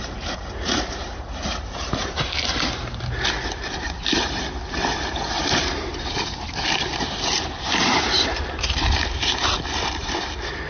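Napa cabbage being harvested by hand: leaves rustling, crunching and tearing in irregular snaps as the head is handled and cut free. One sharper snap comes about four seconds in.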